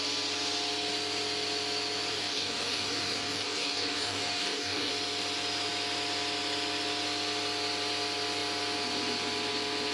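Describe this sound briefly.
Self-service coin-operated car wash machine running: a steady motor hum with a few constant tones under a loud, even hiss.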